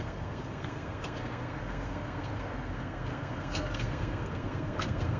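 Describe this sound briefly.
A car driving slowly on town streets, heard from inside the cabin.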